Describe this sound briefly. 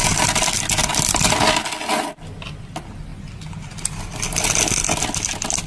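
A knife blade cutting through a crosshatch-scored bar of soap, the small soap cubes crackling and snapping off in a dense run of crisp scratches and clicks.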